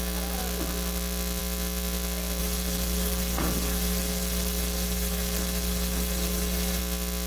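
Steady electrical mains hum, a low buzz with a ladder of higher overtones, carried through the sound system. One brief faint sound breaks in about three and a half seconds in.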